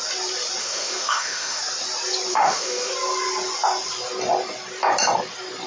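Hands mixing masala-coated fish pieces in a glass bowl: wet squishing with several light knocks and clinks against the glass. The loudest knock comes about two seconds in, and a sharper double clink about four and a half seconds in, over a steady hiss that fades about three and a half seconds in.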